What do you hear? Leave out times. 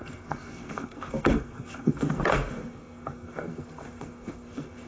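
Hard plastic knocks and clicks from handling a Sebo D4 canister vacuum's hinged top cover and filter.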